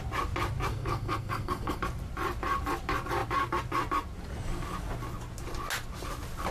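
Squeezed acrylic paint bottle sputtering as paint and air are forced out of its nozzle, a rapid run of squelching spurts about six a second that stops after about four seconds. A single sharp click comes near the end.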